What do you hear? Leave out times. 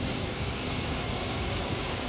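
Compressed-air spray gun hissing steadily, with a low rumble underneath.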